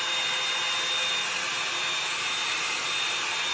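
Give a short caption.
Bed Head Blow Out Freak hot-air volume brush running: its dryer motor whines and blows air steadily.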